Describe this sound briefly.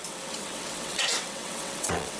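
Plastic squeeze bottle of ketchup being shaken and squeezed over a metal mixing bowl: a few short knocks.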